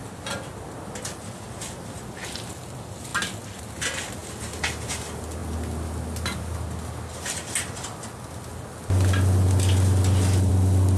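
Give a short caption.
Chicken sizzling faintly on a charcoal kettle grill, with tongs clicking against the grate now and then.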